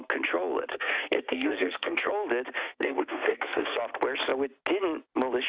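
A man talking continuously, his voice thin and narrow as over a telephone line.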